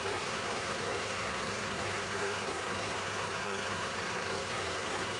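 Tecumseh 4.5 hp single-cylinder four-stroke lawn mower engine running steadily with its kill-switch wire disconnected, which shows the ignition module is making spark. It cuts off abruptly near the end.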